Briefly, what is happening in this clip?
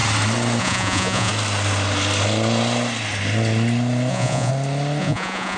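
Rally cars at speed on a gravel stage, one after another, engines revving up and falling back as they brake, shift and accelerate through the corner, over a hiss of tyres on loose gravel. The sound changes abruptly a few times where separate passes are cut together.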